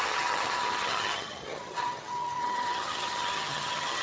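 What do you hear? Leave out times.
Electric gear motors of a homemade RC tractor chassis running as it drives across a stone floor.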